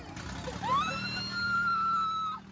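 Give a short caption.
Riders on a fast-turning fairground wheel shrieking and whooping.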